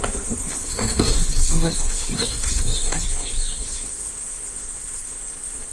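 A wild bird singing a run of short, repeated high notes for about three seconds, starting about half a second in, over a steady high-pitched drone from the surrounding woods.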